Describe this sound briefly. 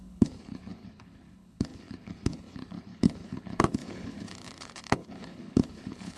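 A 28-shot display Roman candle battery (Big N Bold) firing its tubes one after another.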